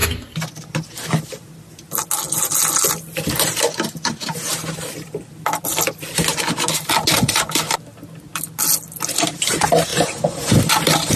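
A hand trowel scrapes and stirs thinset mortar in a plastic bucket while an acrylic fortifier-and-water mix is worked in. The scrapes and knocks are irregular and get busier and louder in the last few seconds.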